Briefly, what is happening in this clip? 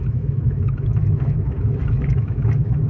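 Car on the move, heard from inside: a steady low engine and road rumble, with a few brief knocks or rattles.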